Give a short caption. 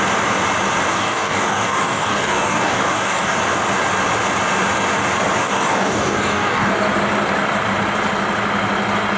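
Heavy engine running steadily, with a steady high whine over it.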